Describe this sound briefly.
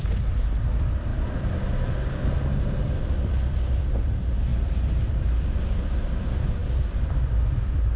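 Car driving over an unplowed, snow-covered street: a steady low rumble of the vehicle and its tyres, with a few brief sweeping sounds.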